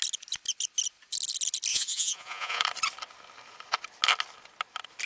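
A hand tap turned in a T-handle tap wrench, cutting a thread into a drilled hole: a quick run of high, squeaky chirps and clicks for about two seconds, then a softer scratchy rasp with scattered clicks.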